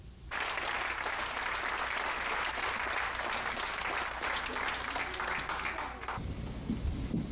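Theatre audience applauding, the clapping starting suddenly about half a second in and stopping near the end, followed by a few low thuds.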